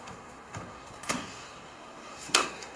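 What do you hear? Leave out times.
Irregular clicks, taps and knocks of hands handling the parts of an opened flat-panel TV: the sheet-metal chassis, circuit boards and a ribbon-cable connector.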